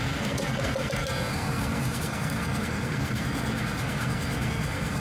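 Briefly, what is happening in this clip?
Steady low machine hum of bench equipment.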